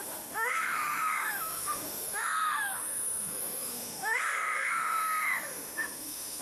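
A toddler crying hard through a nebulizer mask: four high-pitched wails of about a second each, with short breaths between them.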